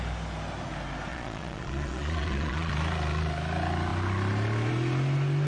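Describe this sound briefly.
Engine of a lifted Mercedes G-Class off-roader pulling hard past close by and drawing away uphill.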